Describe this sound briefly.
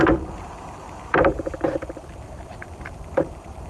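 Handling of plastic mount parts and straps on a workbench: scattered clicks and knocks.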